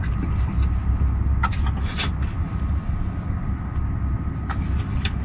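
A steady low engine rumble, with a few short crisp crunches of fried chicken being chewed, about one to two seconds in and twice more near five seconds in.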